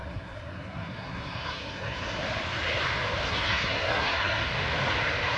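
Airbus A320 jet engines on the landing roll, their roar building about two seconds in and then holding loud and steady, typical of reverse thrust being applied after touchdown.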